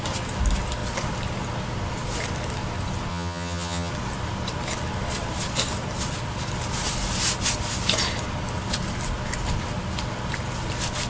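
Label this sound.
background noise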